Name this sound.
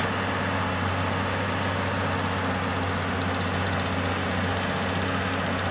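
diesel engine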